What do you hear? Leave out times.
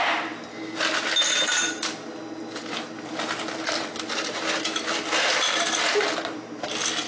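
Ice cubes tipped from a foam cup into drinking glasses, rattling and clinking against the glass in several short spells.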